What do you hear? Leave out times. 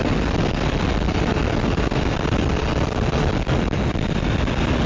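Triumph Street Triple R's three-cylinder engine accelerating through the gears.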